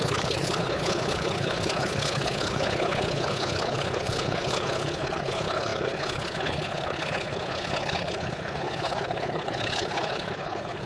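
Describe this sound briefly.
A Class 25 diesel locomotive's engine working as it hauls a train of coaches past, with the wheels clattering over the rails.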